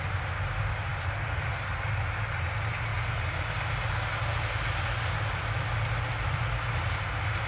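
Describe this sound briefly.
Heavy diesel earthmoving machinery, a bulldozer at work, running steadily: a continuous low engine sound with a broad mechanical noise above it.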